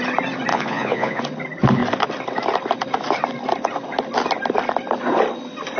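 Shattered back glass of an iPhone 8 Plus being pried and scraped off the frame with a metal blade: irregular small clicks and crackles of glass breaking and blade scraping on glass, with a sharper crack about one and a half seconds in.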